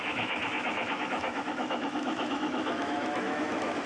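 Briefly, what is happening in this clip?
Lionel O gauge model steam locomotive and its freight cars running past on three-rail track.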